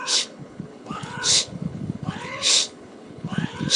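A black-and-white domestic cat meowing four times, about once every 1.2 seconds, each meow a short rising call that ends in a brief breathy rush.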